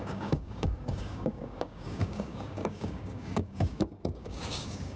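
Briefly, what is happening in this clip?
Hands pressing the rubber door weatherstrip and plastic pillar trim back into place by hand: a string of irregular sharp taps and knocks with short stretches of rubbing.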